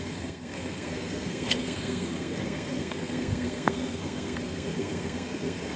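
A steady mechanical hum with a low droning tone, with two faint ticks, one about one and a half seconds in and one about three and a half seconds in.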